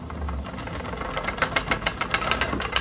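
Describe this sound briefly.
Wooden spinning wheel being treadled steadily, its wheel, treadle and flyer making a continuous rhythmic knocking and clatter.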